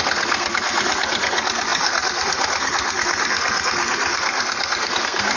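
Single-cylinder Peter diesel engine driving a tubewell pump, running with a steady, rapid beat of firing strokes, mixed with water gushing from the outlet pipe into a concrete channel. The pump is delivering a weak flow today.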